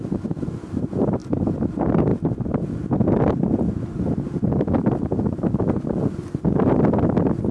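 Wind noise on the microphone: a loud, uneven rush that swells and dips.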